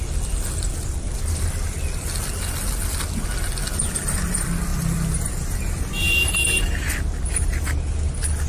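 Small plastic toy car pushed by hand, its wheels rolling on rough concrete, over a steady low rumble.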